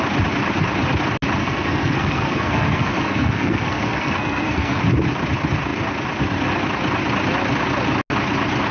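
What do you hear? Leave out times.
Heavy diesel truck engine running steadily.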